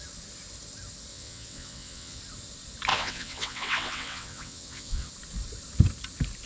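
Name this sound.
fish splashing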